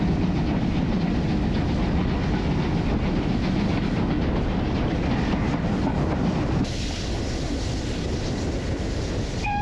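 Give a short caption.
Steam train running, heard from a camera on the locomotive: a steady rumble and clatter of wheels on the rails.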